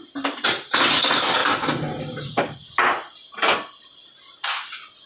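A kitchen drawer being opened and rummaged through: a clatter of utensils for about a second, then several separate sharp knocks and clicks.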